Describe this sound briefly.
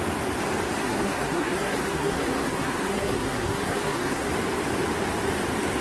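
Steady rush of river water pouring over rocks at a waterfall.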